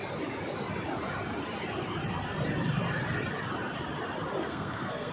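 Banganga river in flood after heavy rain, muddy floodwater rushing past in a steady noise of water.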